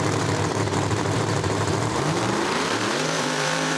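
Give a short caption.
Drag race car engine running steadily at low revs.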